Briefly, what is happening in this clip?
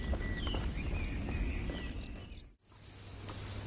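Insects trilling in a steady high-pitched chorus.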